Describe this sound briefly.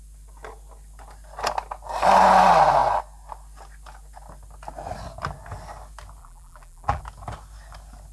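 Plastic toy fire truck being handled: scattered clicks and knocks of plastic parts as it is moved and its ladder boom is lifted.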